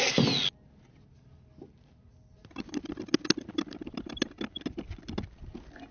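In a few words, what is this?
impact driver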